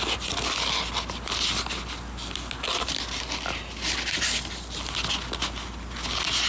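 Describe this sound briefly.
Sheets of lined paper rustling and crinkling as they are handled and leafed through in a folder, in short irregular flurries.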